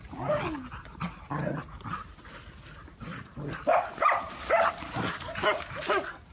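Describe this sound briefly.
Dogs barking in scattered bursts of short, sharp calls, with quieter stretches between them.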